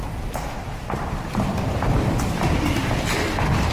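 Footsteps and shuffling on a chapel floor, with scattered knocks and clicks as people move and stand.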